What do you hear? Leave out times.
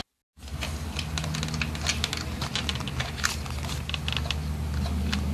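Small scattered clicks and rustles of fingers handling a thin wire, connector and plastic parts inside an opened radio-control transmitter, over a steady low hum.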